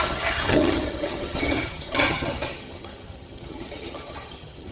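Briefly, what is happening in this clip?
Loose steel bicycle spokes clinking and rattling against each other and the rim as they are worked out of the hub of a wheel being disassembled. A few scattered clicks come first.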